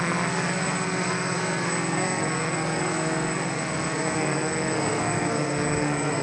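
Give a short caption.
F450 quadcopter's four brushless motors and 10-inch propellers humming steadily at hover, as picked up by the camera on board, with several pitches drifting up and down as the motors adjust.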